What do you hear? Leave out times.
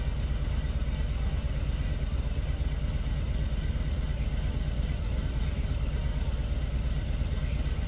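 Harley-Davidson Ultra Limited's Milwaukee-Eight 114 V-twin running steadily under way, its low pulsing exhaust mixed with a steady rush of wind and road noise.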